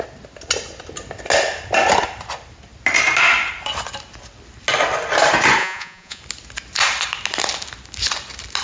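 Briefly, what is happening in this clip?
Hands squeezing and stretching clear slime packed with foam beads.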